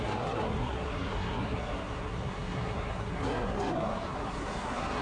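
Low, steady rumble of a subway train approaching on open track, with two brief swells of noise about half a second and three and a half seconds in.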